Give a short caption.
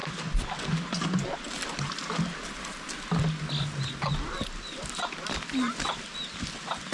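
Outdoor farmyard sounds: chickens chirping.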